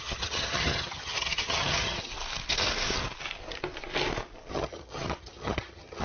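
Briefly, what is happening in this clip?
Refrozen shaved ice being bitten and chewed.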